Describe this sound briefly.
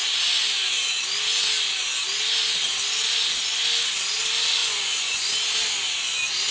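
Electric angle grinder running with an abrasive disc pressed against a forged steel cleaver blade and its wooden handle, grinding and smoothing the surface.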